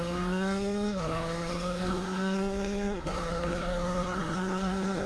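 Beta Track 50cc two-stroke moped engine, fitted with a 70cc top end and a Most exhaust, accelerating under load. Its pitch climbs steadily, then drops sharply as it shifts up twice, about a second in and about three seconds in.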